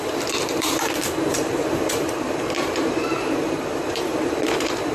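Someone biting and chewing a raw kothimba fruit, a small crisp wild melon: scattered crisp crunches at an uneven pace over a low room hum.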